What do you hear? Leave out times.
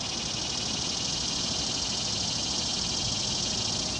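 Outdoor riverside ambience: short bird chirps scattered over a steady low background noise.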